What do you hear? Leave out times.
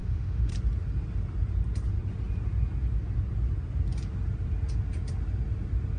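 Steady low rumble of a container ship under way, heard inside the bridge, with a steady hum and a few faint clicks.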